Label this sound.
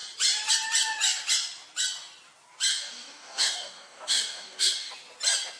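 parrot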